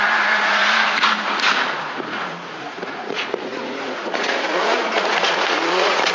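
Rally car engine at high revs: its note holds for about a second, drops over the next couple of seconds, then rises and falls again as the car goes through the gears.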